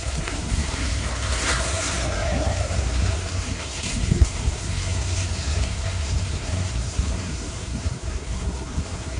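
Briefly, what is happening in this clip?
Wind buffeting the microphone as a steady low rumble, with a few brief rustling noises.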